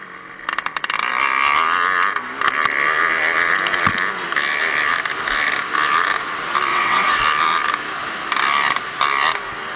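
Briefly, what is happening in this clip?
Onboard sound of a Yamaha WR250F's 250 cc single-cylinder four-stroke engine revving hard and backing off as it is ridden round a dirt motocross track.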